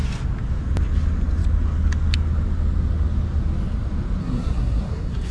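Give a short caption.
Steady low mechanical hum of rooftop HVAC equipment running, with a few short clicks and rattles of tools being handled.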